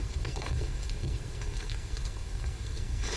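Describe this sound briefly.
Hands handling a shrink-wrapped cardboard product box, giving a few light taps and clicks.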